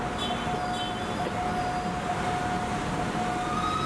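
A steam-locomotive-hauled train running through the station, with a steady rumble and a thin steady tone throughout; a new pitched tone with overtones starts near the end.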